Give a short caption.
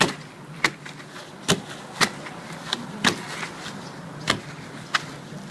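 A wash mitt rubbing and wiping over a vehicle's window glass, with a scattering of sharp, irregular clicks and taps over a faint low hum.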